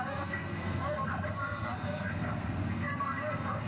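An amplified voice calling out over a fire truck's loudspeaker, its words unclear, over a steady low rumble of vehicle engines.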